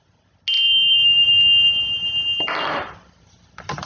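Tingsha cymbals struck together once, giving a bright ring of two steady high tones that lasts about two seconds and cuts off suddenly, followed by a short rustling noise. The chime marks the opening of the service.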